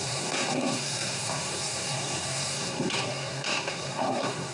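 Diced potatoes dropped into a stockpot of frying vegetables, then stirred with a spoon against the metal pot: a few sharp knocks and scrapes over a soft sizzle and a steady low hum.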